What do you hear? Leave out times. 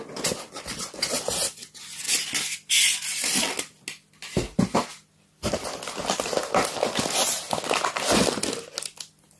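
Cardboard packaging and paper being torn open and unpacked.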